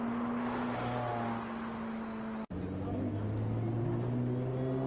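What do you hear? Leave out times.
Supercar engines revving hard as cars accelerate away one after another, among them a Lamborghini Huracán Performante and a sport motorcycle. The pitch climbs and drops again and again through the gears, in four loud stretches broken by abrupt cuts.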